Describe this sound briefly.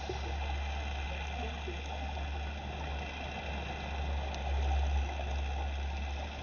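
Underwater ambience picked up by a dive camera: a steady low rumble with an even hiss and scattered faint clicks.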